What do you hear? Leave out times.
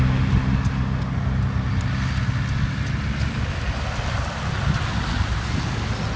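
Engines of military armoured four-wheel-drive vehicles driving past.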